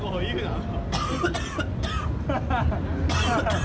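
Passersby talking close by, broken by two short noisy bursts, over a low steady city traffic rumble.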